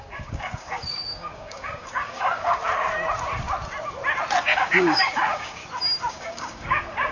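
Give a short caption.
Hunting dogs barking and yelping in clusters of quick, sharp barks.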